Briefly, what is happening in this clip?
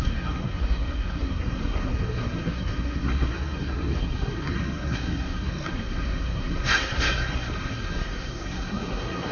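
Outdoor street ambience: a steady low rumble of passing vehicles.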